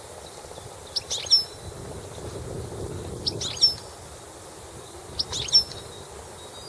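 European goldfinch giving three short, high twittering calls about two seconds apart, over a faint low rumble of background noise.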